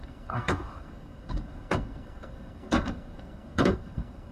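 Plastic front panel of a Mitsubishi mini-split indoor unit being pressed shut, snapping into its latches with four sharp clicks about a second apart.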